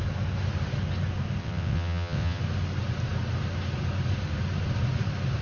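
Steady low rumble of a moving vehicle's engine and road noise, heard from inside the cabin while driving.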